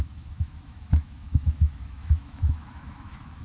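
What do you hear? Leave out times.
Irregular low thumps and knocks from a handheld camera being moved and handled close up, with a few sharper clicks among them.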